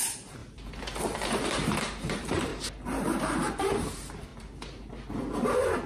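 Packing a hard-shell suitcase: a sharp knock just after the start, then irregular rustling and rubbing of fabric, straps and the plastic shell as the case is strapped and closed, with another short knock near the end.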